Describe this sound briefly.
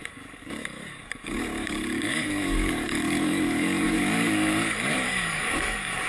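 Honda CRF single-cylinder four-stroke motocross bike being ridden hard, its engine revving up and dropping back several times as the throttle opens and closes between corners, with a few sharp knocks from the rough track.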